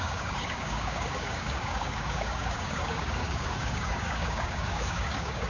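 Shallow creek running over rocks: a steady rush of flowing water.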